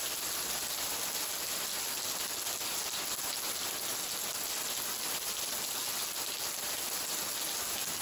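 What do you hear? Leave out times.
Heavy tropical rain pouring onto a wet tiled terrace and garden foliage: a dense, steady hiss of splashing drops.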